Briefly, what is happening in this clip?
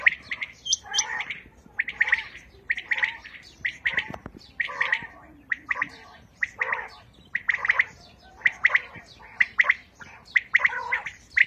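Many caged quails calling at once.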